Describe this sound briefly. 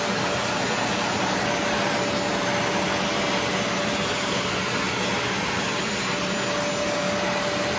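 Bissell 3624 SpotClean Professional portable carpet cleaner running steadily, its suction motor giving a constant whine over a dense rushing of air as the hand tool is drawn across carpet.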